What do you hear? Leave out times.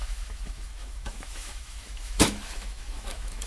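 Rustling and two sharp knocks.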